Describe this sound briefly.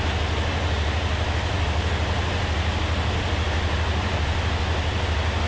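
Train running, heard from inside a TRA 40TPK32200 passenger coach: a steady rumble with a low hum.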